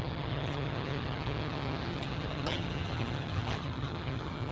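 Steady rumble of road traffic and idling vehicles, with two short clicks about three and four seconds in.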